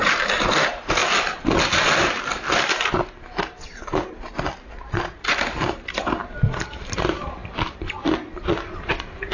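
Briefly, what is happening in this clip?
Close-miked eating: a person biting and chewing crunchy, wet food in quick irregular crunches.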